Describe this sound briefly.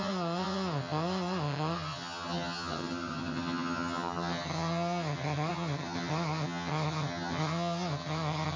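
Two-stroke chainsaw running at high throttle, its pitch wavering up and down as it loads and unloads in the wood.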